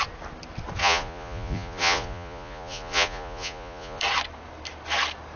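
Round file rasping across a chainsaw chain's cutter tooth while sharpening, in short forward strokes about once a second, six strokes in all.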